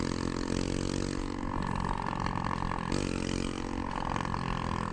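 Suzuki Shogun's single-cylinder four-stroke engine running with no muffler, an open exhaust while riding. The engine note shifts with the throttle and dips briefly about three seconds in before picking up again.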